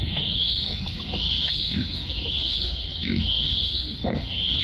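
Pigs grunting three times in the second half, the last grunt the loudest, over a high buzz that swells and fades about once a second.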